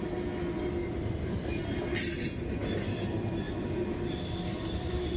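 Tank cars of a CSX freight train rolling past at speed: a loud, steady rumble of steel wheels on rail. A brief clatter about two seconds in, and a high wheel squeal comes in a little after four seconds.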